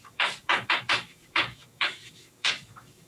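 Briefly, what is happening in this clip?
Chalk tapping and scratching on a blackboard as words are written.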